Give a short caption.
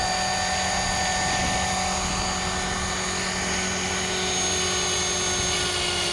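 Electric 450-size RC helicopter in a Hughes 500 scale body flying: the steady high whine of its motor and drive gears with the whir of the rotor. The pitch wavers and shifts as it manoeuvres.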